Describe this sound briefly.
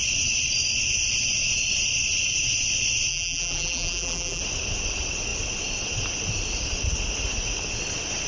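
Steady night chorus of crickets, a continuous high-pitched trilling.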